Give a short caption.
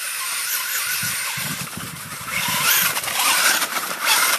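Electric RC truck on a 3S LiPo, its motor and drivetrain whining in a series of throttle bursts with short gaps, the pitch rising and falling as it drives over snow.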